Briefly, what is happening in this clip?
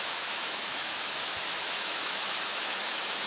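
Steady rain.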